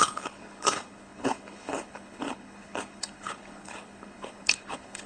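A raw carrot being bitten and chewed: a run of short, crisp crunches at an uneven pace, loudest just after the start and again near the end.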